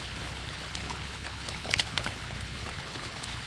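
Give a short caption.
Rain pattering on forest leaves: a steady hiss with scattered drop ticks.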